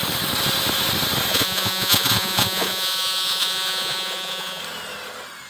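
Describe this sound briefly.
Angle grinder with a thin cutting disc running at a steady whine while cutting the keeper groove into the stem of an engine valve that spins in a bench drill.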